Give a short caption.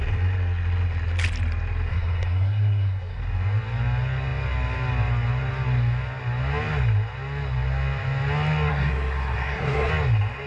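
Kawasaki 650SX two-stroke stand-up jet ski engine idling steadily.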